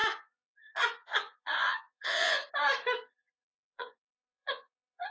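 A woman laughing hard: a quick string of laughs, then longer breathy peals, tailing off into two short gasping laughs near the end.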